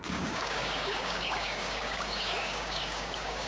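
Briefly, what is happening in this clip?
Water trickling and splashing.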